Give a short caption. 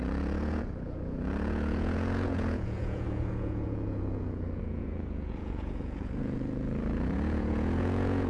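Yamaha Ténéré 700's parallel-twin engine running under load on a loose gravel and sand track, revving up and easing off through several gear changes over a steady low rumble, with bursts of tyre and wind hiss.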